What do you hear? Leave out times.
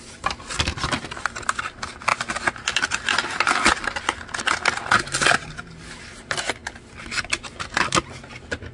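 A cardboard-and-plastic blister pack is torn and peeled open by hand.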